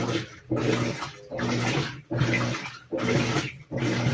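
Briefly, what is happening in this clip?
Whirlpool WTW4816 top-load washer in its rinse stage.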